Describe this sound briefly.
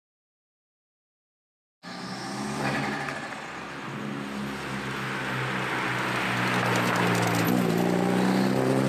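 Infiniti G35 coupe's 3.5-litre V6 through a new single-exit blast-pipe exhaust.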